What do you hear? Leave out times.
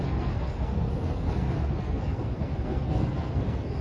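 New York City 1-train R62A subway cars running on elevated steel track.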